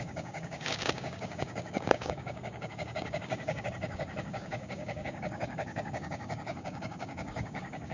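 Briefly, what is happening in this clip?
A dog panting with its tongue out, rapid and even, after a walk with running and fetching.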